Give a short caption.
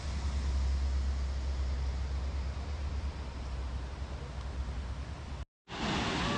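Steady rush of flowing river water.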